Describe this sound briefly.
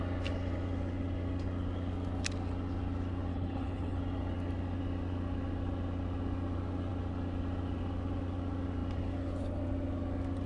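Steady low mechanical drone of a running motor, even in level throughout.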